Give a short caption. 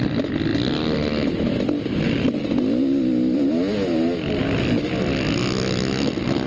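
1989 Honda CR500's single-cylinder two-stroke engine revving hard and falling off again and again as the bike is ridden around a motocross track.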